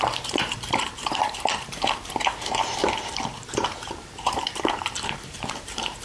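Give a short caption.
A dog eating chicken soup from a ceramic bowl.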